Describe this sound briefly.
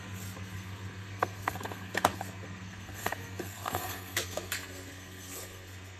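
Vacuum cleaner power cord and plug handled by gloved hands on a cardboard surface.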